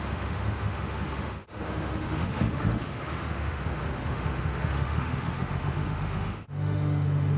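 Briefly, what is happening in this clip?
Heavy trucks' diesel engines running and pulling away.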